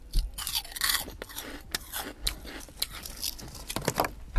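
Biting and chewing crunchy Orion Turtle Chips, light layered sweet-corn chips, eaten close to the microphone: a quick run of crisp crackles and crunches.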